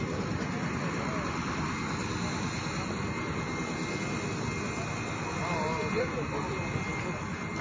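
Small portable generators running with a steady engine drone. Faint voices can be heard behind it about five and a half seconds in.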